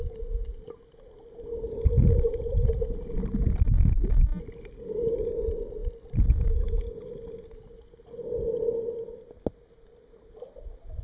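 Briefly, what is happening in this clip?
Muffled underwater sound picked up through an action camera's waterproof housing while snorkelling.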